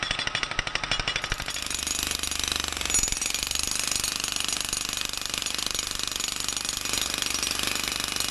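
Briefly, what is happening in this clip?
Electric demolition breaker hammering continuously into old, thick, steel-mesh-reinforced concrete foundation.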